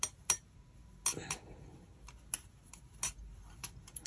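Small sharp clicks from a size 3 metal crochet hook being worked through yarn stitches, about seven at irregular spacing, three in quick succession at the start and the loudest about half a second in.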